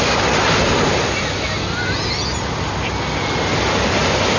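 Ocean surf washing onto the beach, with wind buffeting the microphone.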